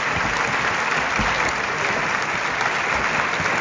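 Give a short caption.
Large audience applauding steadily in a concert hall.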